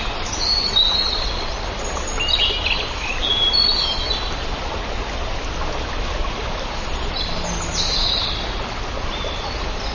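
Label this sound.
waterfall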